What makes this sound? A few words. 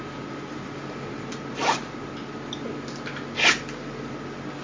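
palette knife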